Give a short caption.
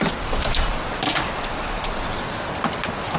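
Sharp plastic clicks and knocks of a power plug being handled and pushed into the AC outlet of a DJI portable power station.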